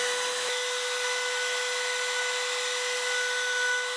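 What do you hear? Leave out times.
Trim router in a Beall threader jig running with a steady high whine while a wooden dowel is fed through it to cut a thread.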